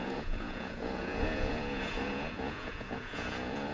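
KTM 250 XC-W two-stroke dirt bike engine revving up and down as the rider works the throttle through tight wooded trail.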